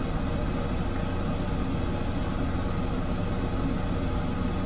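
Steady low background hum.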